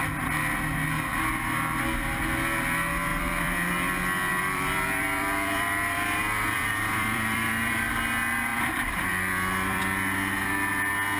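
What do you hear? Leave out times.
First-generation Mazda RX-7's rotary engine at racing speed, heard from on board. Its pitch climbs under full throttle.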